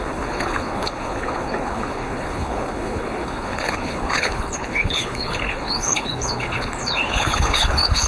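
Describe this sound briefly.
Seawater sloshing and splashing.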